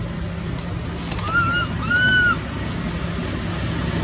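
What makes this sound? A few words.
animal call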